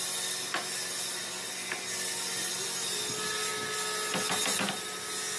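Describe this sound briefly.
Wooden legs and rails of a frame being handled and fitted together on a workbench: wood rubbing and scraping on wood, with a few sharp wooden knocks.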